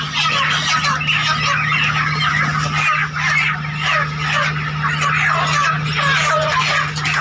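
A flock of broiler chickens squawking and calling over one another in a dense, continuous chorus of short cries as they are caught and crated for loading. A steady low hum runs underneath.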